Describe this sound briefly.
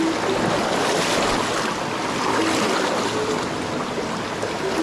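Rushing creek water running over rocks, with splashing surges from legs wading through the shallow, fast-flowing current.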